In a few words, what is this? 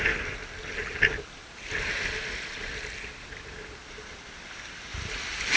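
waves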